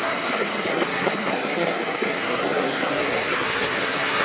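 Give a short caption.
Airbus A380's four jet engines running steadily as the airliner lines up and rolls for takeoff.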